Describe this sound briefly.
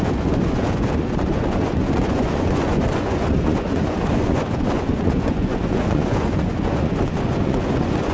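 Wind buffeting the microphone held out of a carriage window, over the steady rumble of a passenger train running at speed.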